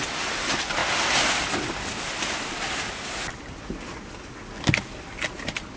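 Rustling and crackling of an armful of fresh green leafy fodder being dropped and shaken out for a cow. About three seconds in it gives way to scattered clicks and a sharp wooden knock as charred sticks of firewood are moved about in an ash-filled hearth.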